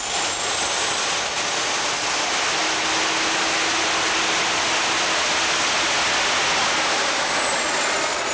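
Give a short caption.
Home-built turbocharger-based GR-7 turbojet engine running steadily, with a high turbine whine over its jet noise.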